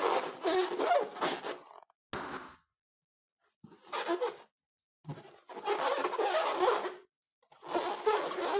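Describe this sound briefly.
Hands squeezing and rubbing inflated latex balloons, the rubber squeaking and creaking in long, dense stretches. The sound breaks off abruptly into silence several times.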